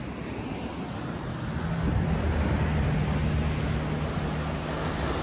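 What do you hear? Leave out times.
Ocean surf washing in over rocks.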